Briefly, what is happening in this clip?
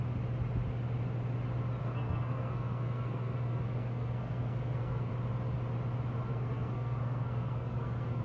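Steady low roar of an Airbus A319 airliner's jet engines on final approach, mixed with wind on the microphone.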